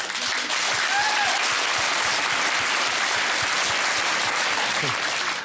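Studio audience applauding steadily, dying away just before the end.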